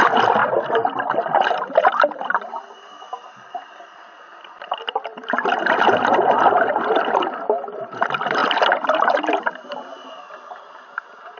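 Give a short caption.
Scuba diver breathing underwater through a regulator.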